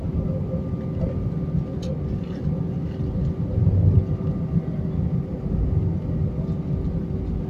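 Airbus A319 cabin sound while taxiing: a steady low rumble from the wheels and airframe, with the engines' constant hum on top, briefly louder about three and a half seconds in.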